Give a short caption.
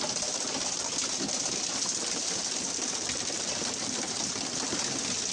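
Steady hiss of water spraying and splashing along a fishing boat's hull, with many small scattered clicks and knocks.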